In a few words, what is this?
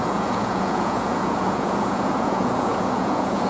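outdoor ambience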